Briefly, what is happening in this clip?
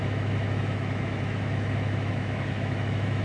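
An engine idling, a steady low drone that holds the same level and pitch throughout.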